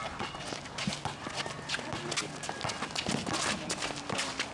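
Basketball dribbled on an outdoor concrete court, a hard bounce a little under every second, with sneaker footsteps and scuffs from players moving around it.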